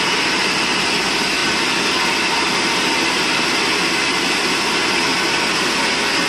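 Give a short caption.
Large vertical band sawmill running steadily with a whine over a noisy hiss as a big log is fed through the blade and sawn lengthwise into a slab.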